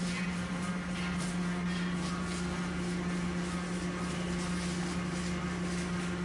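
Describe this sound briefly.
Insect glue trap rewinding machine running.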